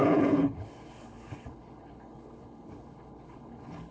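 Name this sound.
human voice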